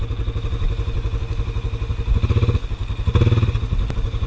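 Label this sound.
ATV engine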